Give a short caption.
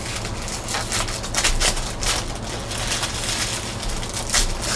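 Foil trading-card pack wrappers being torn open and crinkled, a faint run of scattered crackles.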